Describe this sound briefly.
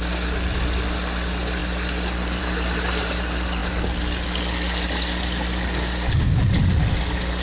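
Water running steadily in a small roadside ditch.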